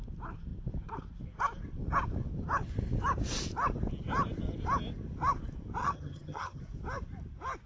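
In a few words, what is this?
dog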